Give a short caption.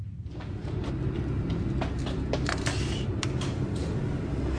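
Several sharp, scattered knocks and clicks over a steady low hum.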